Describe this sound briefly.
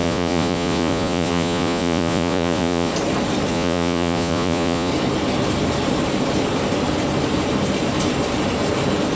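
High-voltage arcs crackling and hissing steadily inside a plasma display panel, fed about 2 kV from a stack of two microwave oven transformers.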